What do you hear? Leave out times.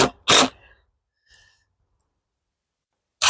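Cordless drill driving timber screws into wood, run in bursts.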